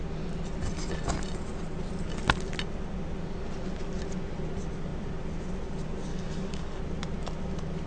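Hands crushing and crumbling reformed gym chalk chunks and powder: scattered crackles and crunches, with a sharper crack a little under two and a half seconds in, over a steady low hum.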